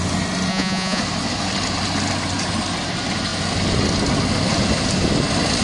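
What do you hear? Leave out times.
Diesel engines of farm harvesting machinery (a combine harvester and a tractor-built paddy carrying machine) running steadily: a low, even engine drone.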